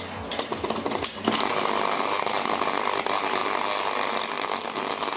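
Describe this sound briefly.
Vacuum cleaner's universal motor burning out on an overvoltage supply, arcing and in flames.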